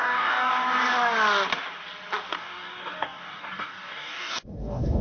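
A race car engine sound with several pitches together that slide down about one and a half seconds in, then a quieter stretch with scattered clicks. It cuts off abruptly about four and a half seconds in. A Ford Mustang GT's V8 follows, idling with a deep rumble.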